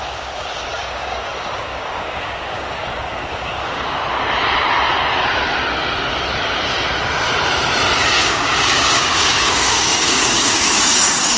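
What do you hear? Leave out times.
Boeing 737's CFM56 turbofan engines on landing approach.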